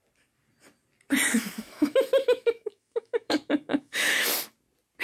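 A person laughing in quick breathy bursts, starting about a second in, with a gasping inhale about three and a half seconds in before the laughing starts again.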